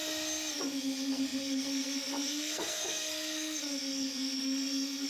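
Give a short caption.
Electric concrete poker vibrator with a flexible shaft running steadily, compacting freshly poured foundation concrete. Its hum steps down slightly in pitch and back up several times, with a few faint knocks.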